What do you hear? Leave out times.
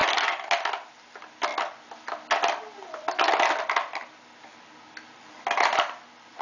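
Wicker basket crackling, creaking and knocking as a toddler grabs, pushes and lifts it: an irregular run of short crackles and knocks, some in quick clusters.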